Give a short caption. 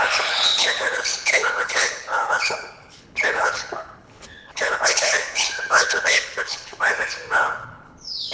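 Galah (rose-breasted cockatoo) screeching over and over in an agitated tantrum. The harsh screeches come in runs, broken by two short pauses, and one call near the three-quarter mark slides down in pitch.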